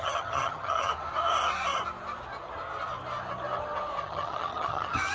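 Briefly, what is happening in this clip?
A flock of white laying hens clucking continuously, many birds calling over one another, with occasional sharp clicks and knocks.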